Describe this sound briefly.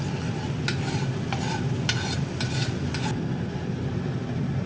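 Peppercorn cream sauce sizzling and bubbling in a carbon-steel pan while it is stirred with a spatula and spoon, with a steady low hum beneath.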